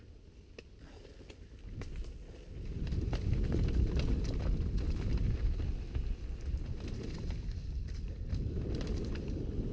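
Downhill mountain bike riding down a dry dirt trail, heard from a helmet camera: tyres on loose dirt with sharp clicks and rattles from the bike, and a heavy wind rumble on the microphone that builds about two and a half seconds in as speed picks up.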